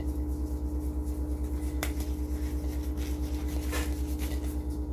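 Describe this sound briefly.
A steady low machine hum with a constant mid-pitched tone.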